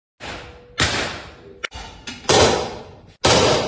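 Three hammer blows on a hand-made metal gong plate, each a sharp strike followed by a metallic ring that fades over about a second, as the gong is hammered into tune.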